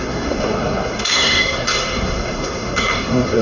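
A sharp metallic knock with a short ringing tail about a second in, then a lighter knock and a few faint clinks: aluminium square tube and steel G-clamps being knocked and shifted while the frame is set straight on a welding table.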